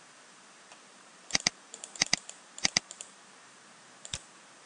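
Computer mouse button clicks, each a quick press-and-release pair: three pairs in quick succession between about a second and a half and three seconds in, then one more click past four seconds, over faint room hiss.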